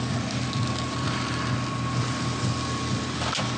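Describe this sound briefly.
Steady frying hiss from a hot pan of stir-fried noodles and the gas stove, with a few sharp clinks of utensils against the pan.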